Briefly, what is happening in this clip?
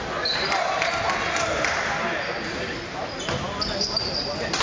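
Basketball bouncing on a hardwood gym floor.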